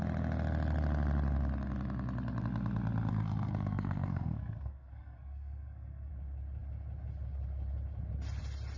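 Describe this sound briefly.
Diesel engine of a custom Peterbilt hot-rod tractor with open chrome stacks, running loud.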